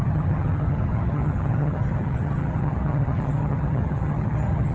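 Steady, low outdoor background rumble with no distinct event in it.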